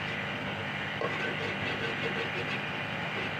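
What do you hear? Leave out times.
Refrigerator running with a steady mechanical hum and rattle, unusually noisy for a new fridge.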